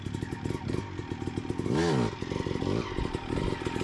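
2001 Honda CR250R's single-cylinder two-stroke engine idling, with a quick blip of the throttle about two seconds in and smaller blips after it.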